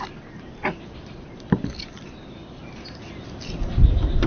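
Fillet knife tapping and cutting against a plastic cutting board while the pin-bone strip is cut out of a grouper fillet: three short sharp clicks a little under a second apart. A low rumble starts near the end.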